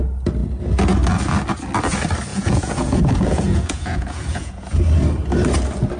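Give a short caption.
Cardboard shoe box handled on a wooden bench and its lid worked off: scrapes, taps and knocks in bursts with quiet gaps between.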